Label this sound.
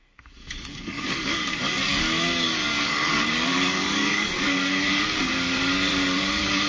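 motorcycle engine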